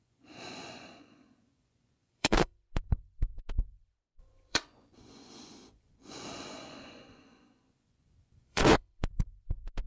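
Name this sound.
rifle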